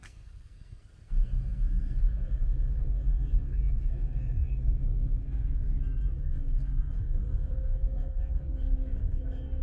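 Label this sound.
vehicle engine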